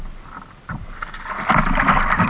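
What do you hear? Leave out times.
Choppy lake water slapping and knocking irregularly against a plastic fishing kayak's hull.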